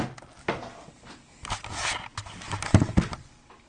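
A plastic-wrapped Blu-ray case handled on a wooden table: irregular clicks, a crinkle of plastic, and a knock about three seconds in as the case is set down.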